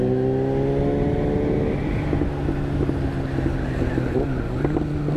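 Motorcycle engine under way just after a gear change, its pitch rising for about two seconds and then holding steady at cruising speed, over wind and road noise.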